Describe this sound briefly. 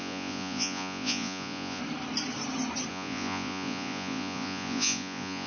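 Metal spatula scraping and clinking against a steel kadai as a spice paste of onion, turmeric and red chilli is stirred and fried.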